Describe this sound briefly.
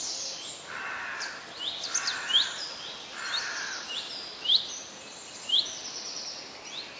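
Birds chirping and singing: many short, high chirps that sweep down in pitch, repeating over and over above a steady outdoor hiss, with a few lower, softer calls mixed in.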